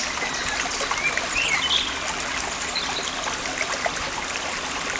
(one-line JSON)
{"title": "Walhain, Belgique - The river Orne", "date": "2016-04-10 16:20:00", "description": "Recording of the river Orne, in a pastoral scenery. Confluence with the Sart stream. Nervous troglodyte in the trees. Recorded with Lu-Hd binaural microphones.", "latitude": "50.63", "longitude": "4.63", "altitude": "104", "timezone": "Europe/Brussels"}